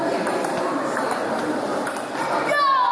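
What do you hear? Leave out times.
Indistinct chatter echoing in a large sports hall, with a few light ping-pong ball clicks.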